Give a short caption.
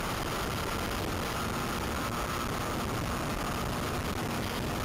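Motorcycle riding at road speed: the engine running under loud, steady wind noise on the bike-mounted microphone.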